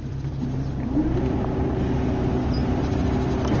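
Canal cruiser's engine throttling up as the boat pulls away under power. The engine note rises about a second in, then holds steady over a constant low hum.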